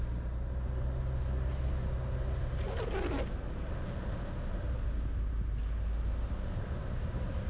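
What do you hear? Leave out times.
Car driving over an unplowed, snow-covered street: a steady low rumble of the vehicle and its tyres, with a few brief sweeping sounds.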